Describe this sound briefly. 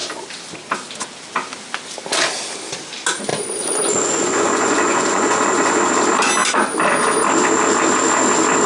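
Milling machine spindle running as a tap held in its drill chuck power-taps drilled holes, stopping and restarting with clicks between holes.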